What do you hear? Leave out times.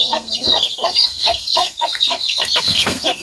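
Chickens clucking, with many short high chirps packed together.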